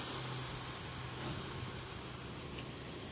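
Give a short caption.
DT1000 four-head wood brush sanding machine running.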